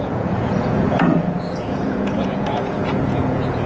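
Hand pliers straining to bend the end of a steel tomato-cage wire, with one sharp metallic click about a second in.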